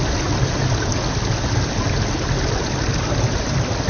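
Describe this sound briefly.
Ground-level fountain jets arcing up from nozzles in the paving and splashing steadily onto the wet stone.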